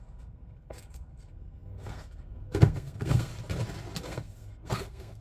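Cardboard and foam packaging rustling and scraping, with a series of sharp knocks, as a foam-wrapped e-bike is pulled out of its shipping box. The sounds start about halfway in; the loudest knock comes first.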